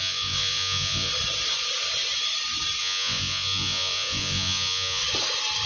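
Tablet inspection belt conveyor running: a steady machine hiss with a few faint steady whining tones, over an uneven low rumble.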